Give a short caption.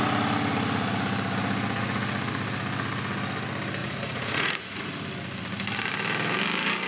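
Lifted square-body pickup's engine revving hard under load as the truck churns through a mud hole.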